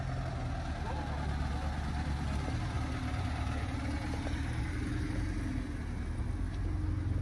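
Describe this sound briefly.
A vehicle engine running nearby at a steady, low idle.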